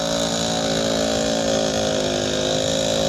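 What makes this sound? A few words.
motorcycle engine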